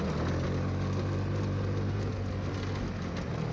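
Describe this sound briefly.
Hammerhead GTS 150 go-kart's single-cylinder engine running under throttle at speed, its pitch shifting up and down as the throttle changes, heard from the driver's seat.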